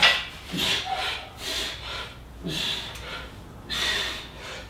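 A man breathing hard through a set of exercise reps: short forceful breaths, roughly one a second.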